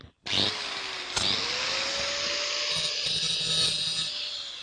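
Electric handheld power tool running against the base of a metal post: its motor starts about half a second in, climbs in pitch after a click, runs steadily with a hiss, then winds down with a falling pitch near the end.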